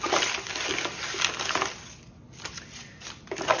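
Tea packaging being handled on a table: crinkly rustling with light taps for about two seconds, then it goes quiet.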